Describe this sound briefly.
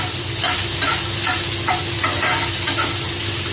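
Chopped onions frying in hot oil in a nonstick pan, with a steady sizzle and the spatula scraping and clicking against the pan as they are stirred.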